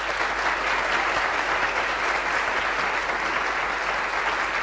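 A large group applauding, many hands clapping in a dense, steady patter.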